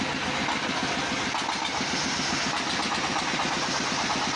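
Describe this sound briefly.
Single-cylinder diesel engine running steadily with a fast, even thumping beat, belt-driving a service pump.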